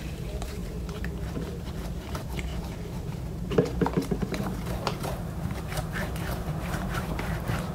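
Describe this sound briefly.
Slime being mixed and kneaded by hand.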